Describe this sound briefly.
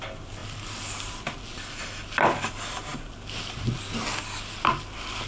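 Plywood pieces being set down and shifted on a wooden workbench.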